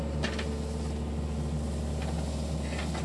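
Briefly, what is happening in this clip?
Yanmar mini excavator's diesel engine running steadily under load, with a higher whine that comes and goes several times as the arm works. Scattered sharp cracks and knocks come from the bucket tearing through fronds, ferns and mud while clearing the ditch.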